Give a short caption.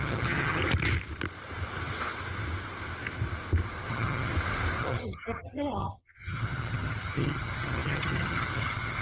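Roar of whitewater in a big rapid from a camera riding on a tule reed raft.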